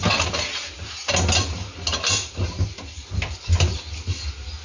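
Hands rubbing rock salt over a whole raw chicken in an aluminium pot: irregular rubbing and handling noises, with several short knocks against the pot.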